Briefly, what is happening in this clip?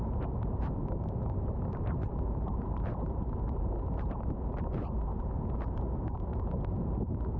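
Car driving on a wet road: a steady rush of road and engine noise, with scattered light ticks of raindrops hitting the car at irregular intervals.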